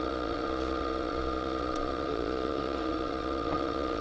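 Steady electrical hum: several constant tones over a low, even background noise, unchanging throughout.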